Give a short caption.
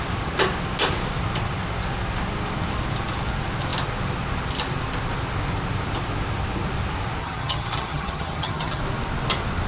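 Scattered light metal clicks and taps as the bearing caps and their bolts are fitted onto a Salisbury differential casing, over a steady low hum. The clicks come at irregular intervals.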